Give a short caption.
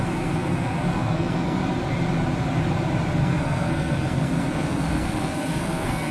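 Steady low drone of an anchor handling tug supply vessel's running machinery, heard inside the ship's bridge.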